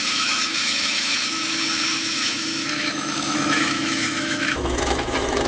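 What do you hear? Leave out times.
Bench drill press boring into a laminated plywood block: a wide Forstner bit cuts a flat-bottomed recess, the motor humming under the cutting noise.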